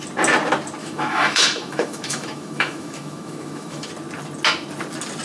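A few soft clicks and brief rustles of small objects being handled, the sharpest click about a second in.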